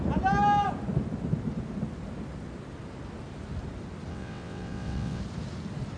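Steady rain with low rumbling thunder. Just under half a second in, a single short, high-pitched call rises and falls over it.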